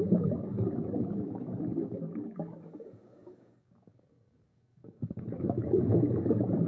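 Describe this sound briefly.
Scuba diver's regulator breathing heard underwater.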